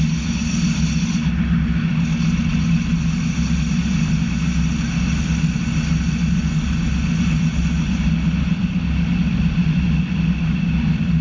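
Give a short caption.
Electric narrow-gauge Zentralbahn train running steadily along the track, heard from the driver's cab.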